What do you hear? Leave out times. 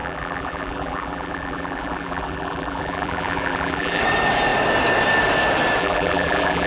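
Jet engines of an Airbus A300 freighter running at taxi power, a steady rushing noise with faint whining tones.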